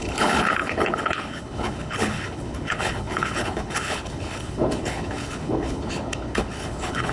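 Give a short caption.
Hand working the plastic dipstick cap out of the oil fill port on a 125cc engine's side case: irregular rubbing, scraping and clicking.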